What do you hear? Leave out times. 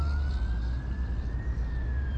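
Emergency vehicle siren wailing.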